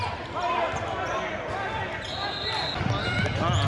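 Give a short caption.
Live court sound in a gym: a basketball bouncing on the hardwood and other short knocks, under a constant hubbub of players' and spectators' voices echoing in the hall.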